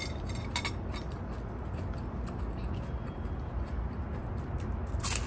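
Shrimp crackers (bánh phồng tôm) being bitten and crunched: a few sharp, crisp cracks near the start and a louder one near the end, over a steady low rumble.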